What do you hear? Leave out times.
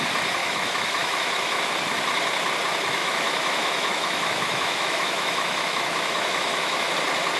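A train at a main-line station.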